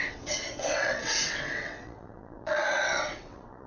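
A woman laughing softly in breathy gasps: a few short airy breaths in the first second and a half, then a stronger gasp of laughter about three seconds in.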